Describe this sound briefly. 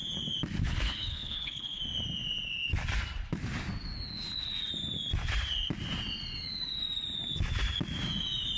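Daytime aerial fireworks going off in quick succession.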